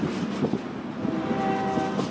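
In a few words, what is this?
train horn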